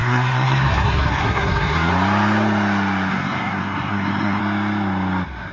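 A 1992–93 GMC Typhoon's turbocharged 4.3-litre V6 pulls away under throttle, its engine note steady and then climbing in pitch about two seconds in. Near the end the engine sound drops off sharply and fades.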